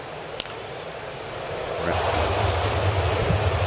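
Ballpark crowd noise with one sharp knock of the pitched ball about half a second in. The crowd murmur swells about halfway through.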